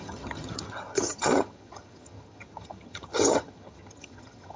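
Two loud, short slurps of noodles from a bowl of cold soybean noodle soup (kongguksu), about two seconds apart, with faint chewing between them.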